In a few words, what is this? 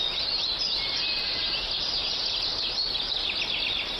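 birds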